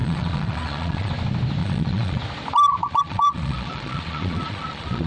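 Zebra dove (perkutut) cooing: one quick phrase of four clear notes about three seconds in, over a steady low background rumble.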